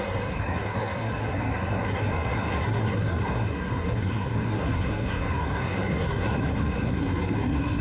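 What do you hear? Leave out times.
CSX double-stack intermodal freight train rolling past at speed: a continuous rumble and clatter of wheels on rail, with a steady high ringing tone over it.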